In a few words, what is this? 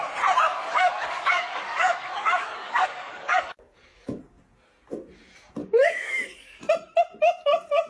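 dog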